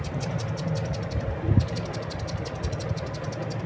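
A machine running steadily: a low hum with a fast, even ticking, and one short low sound a little under two seconds in.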